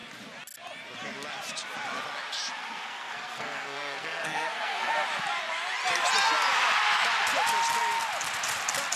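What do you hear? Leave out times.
Stadium crowd cheering a home goal.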